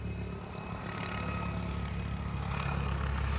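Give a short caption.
London's Air Ambulance Airbus H135 helicopter flying low overhead as it comes in to land.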